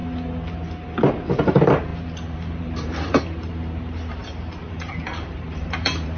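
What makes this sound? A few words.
tableware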